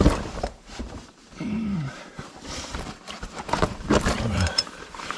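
Knocks and scrapes of a person moving over rough lava rock, with two short voice sounds falling in pitch, about one and a half seconds in and again near the end.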